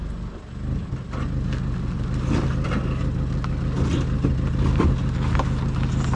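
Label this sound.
van engine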